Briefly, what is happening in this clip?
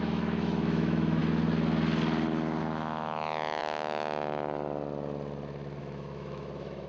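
de Havilland Canada DHC-2 Beaver's radial engine (Pratt & Whitney R-985 Wasp Junior) and propeller running at takeoff power, growing louder as the aircraft takes off.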